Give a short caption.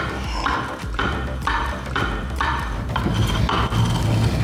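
Ford 9-inch ring and pinion gears turned over by hand to roll a contact pattern in the marking paint.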